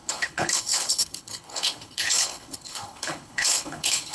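Stihl FS91 brush cutter's plastic string-trimmer head being turned off its reverse-threaded shaft by hand: a string of faint, irregular clicks and rubs of hands on plastic, a few each second.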